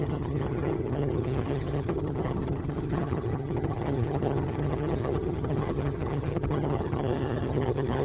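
Wind buffeting the microphone of a camera mounted on a sailing Waszp foiling dinghy, mixed with rushing water and spray; a loud, steady noise with no distinct events.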